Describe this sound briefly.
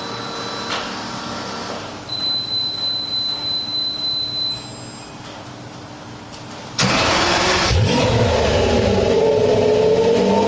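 Engine of a heavily modified Fiat 500 custom car being started.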